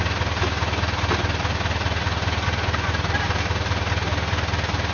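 Off-road 4x4 jeep's engine running steadily at low revs as it crawls along a trail, heard from inside the cab as a low, even drone.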